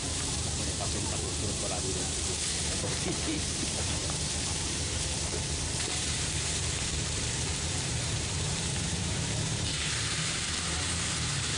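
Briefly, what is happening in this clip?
Rice noodles sizzling in a wok as they are stir-fried with a metal ladle.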